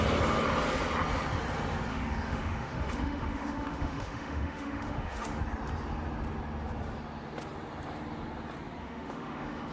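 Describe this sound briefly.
Steady engine hum of a motor vehicle.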